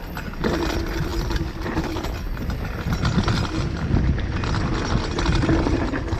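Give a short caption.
Mountain bike riding down a dirt forest trail: a constant rattle and clatter of the bike over roots and stones, with tyre rumble.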